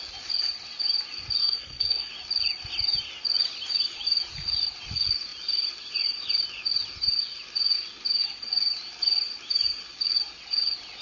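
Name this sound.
insect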